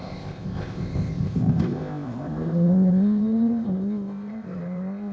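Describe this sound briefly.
Rally cars at full throttle passing on a stage, one per clip in three sharply cut clips. Each engine note dips as the car slows for the corner.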